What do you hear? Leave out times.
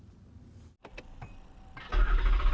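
Inside a 1985–1988 Nissan Maxima.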